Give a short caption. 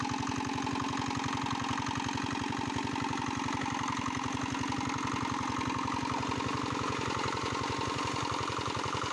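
Single-cylinder diesel shallow-machine engine running steadily with a fast, even knock, driving a pump whose jet of water splashes back onto the pond. The pump is throwing pond water into the air to aerate the pond for the fish.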